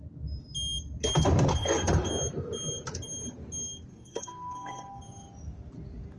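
Class 377 Electrostar train's door warning beeping, about two short high beeps a second, while the automatic doors slide open with a loud rush about a second in. The beeps grow fainter and stop near the end.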